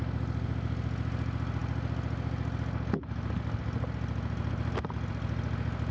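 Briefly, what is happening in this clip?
Engine of a Wood-Mizer portable sawmill running steadily.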